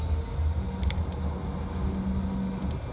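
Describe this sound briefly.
Flexity tram running along its track, heard from the driver's cab: a steady low rumble with a faint motor whine gliding slowly up in pitch.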